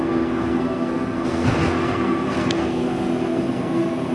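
A steady, fairly loud droning hum of several held low tones, with a brief rushing swell about two seconds in.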